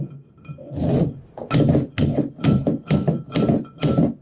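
Quick series of metal taps, about three a second with a short ringing note, as a rear roller is knocked loose along the gearbox drive shaft of a Honda rear roller mower.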